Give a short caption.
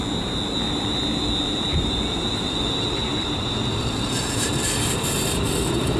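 ScotRail Class 380 electric multiple unit pulling away from the platform, its traction motors whining and rising in pitch as it gathers speed, with a few brief crackles along the way.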